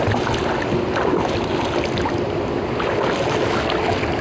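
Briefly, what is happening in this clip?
Pool water splashing and lapping as a child kicks and paddles along in an inflatable swim ring.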